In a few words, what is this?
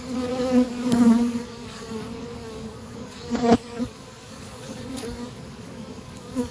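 honeybees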